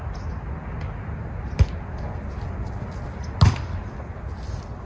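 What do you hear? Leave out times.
A volleyball being hit back and forth in a rally.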